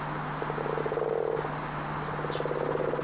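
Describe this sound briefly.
Frogs croaking, call after call in pulsing bursts with short breaks, over a low steady hum.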